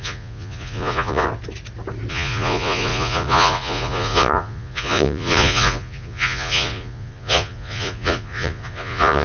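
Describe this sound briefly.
A paperback manga volume being handled: paper rustling as its pages are flipped, with a few sharp knocks.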